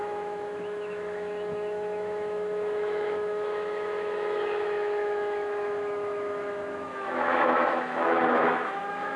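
Electric radio-control model aircraft in flight: a steady motor-and-propeller whine with several layered tones, its pitch shifting slightly. Two brief louder rushing sounds come close together about two-thirds of the way in.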